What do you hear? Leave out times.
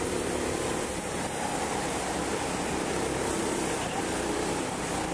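Go-kart engine heard from on board at racing speed, its revs rising along the straights and dropping back into the corners, over a steady rush of noise.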